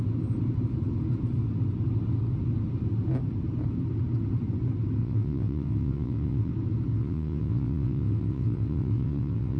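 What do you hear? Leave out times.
Jet airliner cabin noise heard from a window seat: a loud, steady low rumble of engines and airflow, unchanging throughout.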